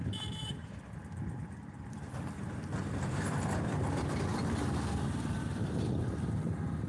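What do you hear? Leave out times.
Churning water heard close to the phone's microphone, a muffled low rumble that swells and fades.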